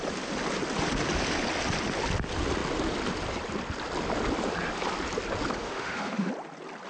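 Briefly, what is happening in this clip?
Water splashing and swirling as a person wades through a river against the current.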